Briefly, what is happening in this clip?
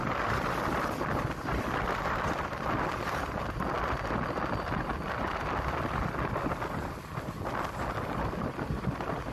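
Wind rushing and buffeting over the microphone of a camera on a moving motorcycle, with road and traffic noise under it.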